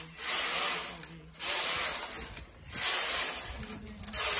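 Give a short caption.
Domestic knitting machine carriage pushed back and forth along the needle bed, knitting row after row of a hem.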